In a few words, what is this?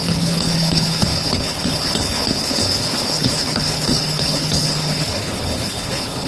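goose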